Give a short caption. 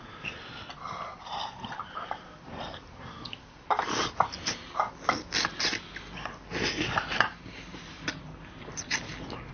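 Wet eating sounds from braised pig's trotter being bitten and sucked off the bone.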